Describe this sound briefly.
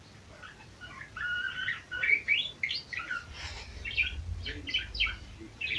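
Female budgerigar warbling.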